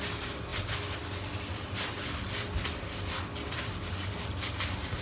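Disposable plastic gloves rustling and crinkling in short irregular bursts as hands knead and press cookie dough on a cutting board, over a low steady hum.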